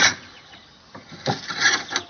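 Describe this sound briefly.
Bench vise being wound closed on a spark plug: irregular short scraping and rubbing strokes of the vise screw and handle.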